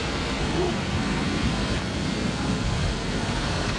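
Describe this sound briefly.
Passenger train of coaches passing close by on the rails, a loud steady rushing rumble.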